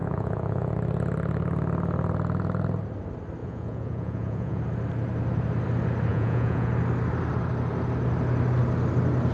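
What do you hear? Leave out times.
Motor vehicle engines running steadily.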